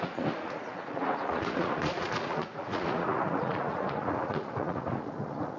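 Rain pouring down, a dense steady hiss with many small drops splashing on hard surfaces.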